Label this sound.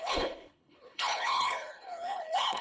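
dog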